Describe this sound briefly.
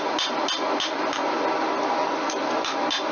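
Hand hammer beating red-hot 5160 leaf-spring steel on a Cavalry anvil, hot-forging a Bowie blade.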